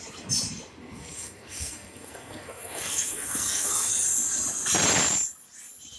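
Intermodal freight train cars rolling past at close range: a steady rush of steel wheels on the rails, with short high-pitched wheel squeals. It surges louder about five seconds in, then dips briefly.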